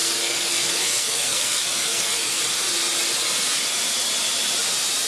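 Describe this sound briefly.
Belt grinder sanding a hard Alumilite resin and paper-towel knife handle: a steady, high-pitched hiss of the abrasive belt against the resin.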